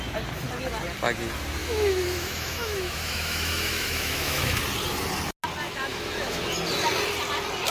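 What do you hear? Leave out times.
Road traffic of motor scooters and cars passing close by.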